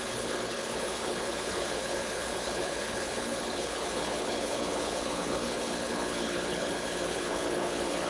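Dyson Cyclone V10 cordless stick vacuum running steadily with its motorised cleaner head, sucking up spilled white granules from a wooden floor.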